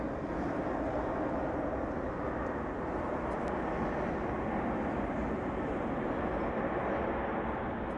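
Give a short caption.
Boeing 777-200LR's two GE90 turbofans at takeoff thrust during the takeoff roll: a loud, steady jet rumble, with a whine that slowly falls in pitch as the airliner passes and moves away.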